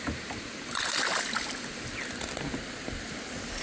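Water splashing and sloshing against a kayak, with a louder burst of splashing about a second in, from a hooked smallmouth bass being brought alongside.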